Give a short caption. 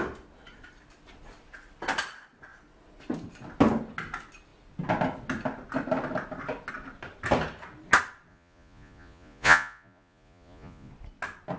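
Irregular metallic clicks, clinks and knocks as a spanner works on a Renault Mégane's windscreen wiper arms and the arms are pulled off, with quieter handling and scraping noises between the knocks.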